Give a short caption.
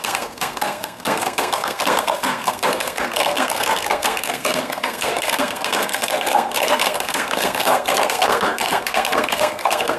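A cat's claws scratching and raking at a corrugated cardboard scratch pad, a dense run of rapid clicks.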